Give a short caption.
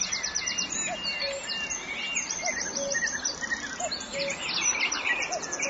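A nightingale singing varied high phrases.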